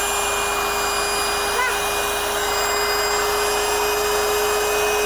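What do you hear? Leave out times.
Small electric air pump running steadily with a constant whine, inflating a car air mattress.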